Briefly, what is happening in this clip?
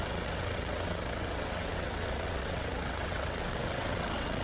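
Airbus H135 medical trauma helicopter running on the ground with its main rotor turning before take-off, a loud, steady turbine and rotor noise.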